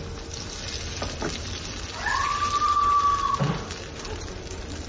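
Salmon steaks and red onions sizzling in a skillet as white wine is poured in to reduce. About two seconds in, a high steady tone rises in, holds for over a second, then cuts off with a light knock.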